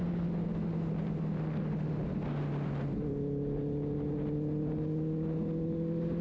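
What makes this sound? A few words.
motorcycle engine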